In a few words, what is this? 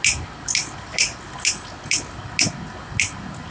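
hand slap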